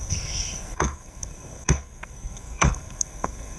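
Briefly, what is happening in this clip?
A hatchet chopping mango wood into kindling on a wooden block.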